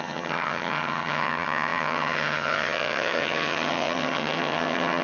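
An airplane flying past, its engine noise a steady rush with tones that slide downward in the second half of the pass.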